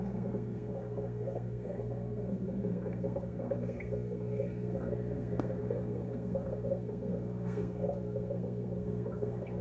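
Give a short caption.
A steady low electrical hum, as from a small motor or pump running, with a few faint soft clicks.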